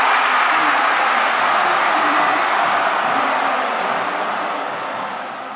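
Large baseball stadium crowd singing together in unison, thousands of voices blending into one dense wash. The sound fades out over the last couple of seconds.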